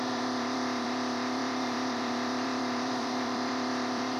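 A neighbour's power drill running steadily at one unchanging pitch, working slowly through a single hole.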